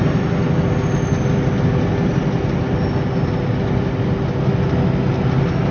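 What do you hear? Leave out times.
Nissan Diesel Space Arrow RA coach's inline-six turbo diesel cruising, heard from inside the cabin as a steady low drone with road noise.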